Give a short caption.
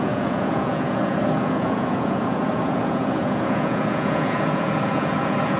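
John Deere 6630 tractor engine running steadily while pulling a John Deere 852 round baler, heard from inside the cab.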